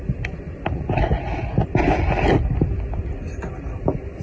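Metal tin of ground black pepper being shaken over raw steak: two spells of rattling shakes, about a second and two seconds in, with scattered light clicks and taps.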